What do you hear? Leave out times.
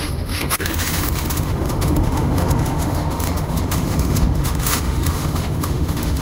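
Printing ink being scraped and rubbed onto a textured collagraph plate, spread with a small card and wiped back with a rag, over a steady low hum.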